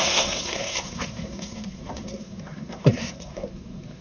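A hooked catfish splashing and thrashing at the water's surface beside the boat, loudest at first and dying away after a second or two. One sharp knock comes about two and a half seconds in.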